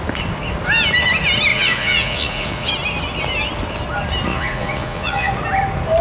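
Birds chirping: a burst of quick, rising-and-falling warbling calls about a second in, then scattered single chirps, over a low steady rumble.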